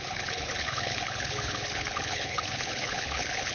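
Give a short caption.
Water from a small garden fountain pouring over a stone lip and splashing steadily into a pond; it starts abruptly.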